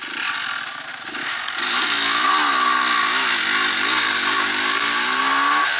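Yamaha DT230 Lanza's two-stroke single-cylinder engine, heard faintly as the bike rides a rough trail, its pitch rising and falling repeatedly as the throttle is worked; it breaks off near the end.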